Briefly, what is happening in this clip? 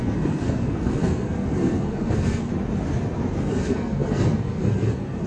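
LHB passenger coach running at speed.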